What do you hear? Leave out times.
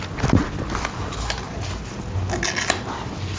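Paper being handled and torn into strips against a plastic ruler, with short, quiet crackling rips.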